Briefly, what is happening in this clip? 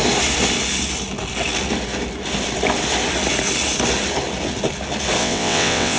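Soapy sponge being squeezed and worked with water in a sink.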